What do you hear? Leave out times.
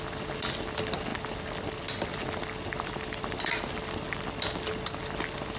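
Chicken pieces frying in a pan, sizzling and bubbling steadily. A spatula clicks and scrapes against the pan now and then as the pieces are stirred. A steady faint hum sits underneath.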